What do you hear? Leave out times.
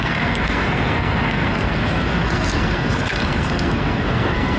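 Domestic cat eating wet cat food from a stainless steel dish at close range: scattered small clicks and smacks of chewing and licking. They sit over a steady outdoor background rumble.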